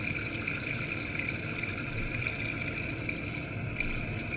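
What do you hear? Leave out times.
Washing machine heard from inside its tub, with the microphone underwater among the laundry.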